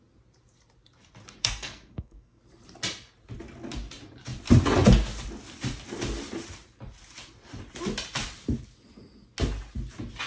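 Thumps, knocks and scuffling against a cardboard box as a husky and a ragdoll cat tussle in and around it, the loudest knocks coming about four and a half seconds in.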